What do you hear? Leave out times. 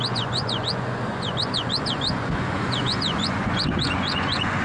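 Northern mockingbird singing: quick sweeping notes repeated several times in a row, in runs with short breaks between them, over a steady background noise.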